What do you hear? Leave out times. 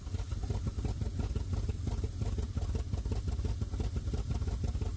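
Carbureted gasoline engine of a square-body dump truck that had sat for about ten years, running steadily right after catching on gas poured into the carburetor.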